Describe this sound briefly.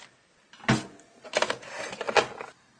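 Packaging crinkling and rustling as it is handled, in irregular bursts with short pauses.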